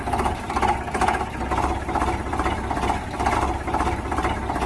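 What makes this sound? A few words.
vehicle engine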